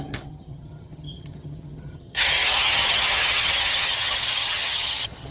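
Two sharp clicks, then a loud steady hiss at a gas stove for about three seconds that starts and cuts off suddenly.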